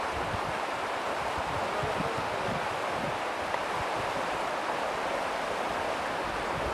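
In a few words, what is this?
river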